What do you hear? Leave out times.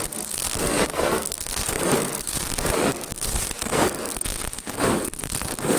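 A continuous barrage of firecrackers, many sharp pops and crackles in quick succession.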